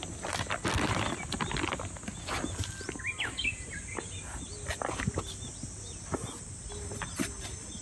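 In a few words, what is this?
birds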